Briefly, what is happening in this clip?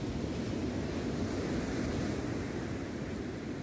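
Sea surf breaking and washing on a pebble beach, mixed with wind buffeting the microphone in a steady low rumble.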